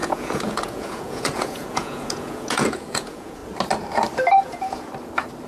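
Irregular hard plastic clicks and taps as an Elgato Stream Deck XL is handled and set into its plastic stand, with the loudest knocks about two and a half seconds in.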